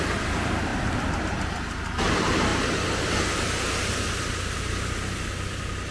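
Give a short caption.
Surf washing onto a sandy beach, with wind rumbling on the microphone.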